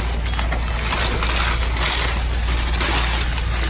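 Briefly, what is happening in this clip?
Crumpled brown kraft packing paper crinkling and rustling as hands dig through it in a cardboard box, with a few sharper crackles.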